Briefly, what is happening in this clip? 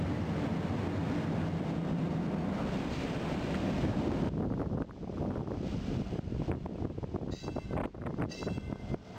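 Toronto PCC streetcar running along its track.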